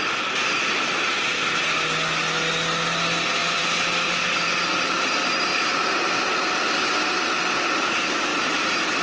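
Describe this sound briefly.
Motorcycle engine running at road speed, its pitch climbing and falling as the rider accelerates and eases off, over a steady rushing noise of wind and road.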